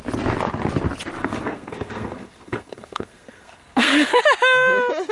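Footsteps crunching in snow, then after a short quiet spell, about three and a half seconds in, a dog gives a loud, high yelping cry that holds its pitch for under a second.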